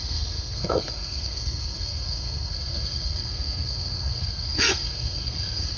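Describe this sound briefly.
Steady, high-pitched drone of an insect chorus, with a few sharp clicks or snaps scattered through it.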